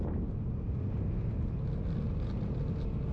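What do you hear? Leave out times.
Wind buffeting the microphone on a moving motorcycle, with the engine running steadily underneath.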